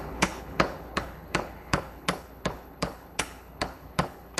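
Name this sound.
hammer and chisel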